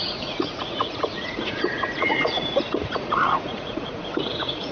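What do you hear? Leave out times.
Bantam hens clucking softly, with many short clicks and rustles throughout.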